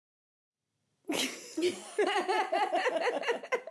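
A woman laughing after about a second of silence: a quick run of high-pitched "ha" sounds at about five a second.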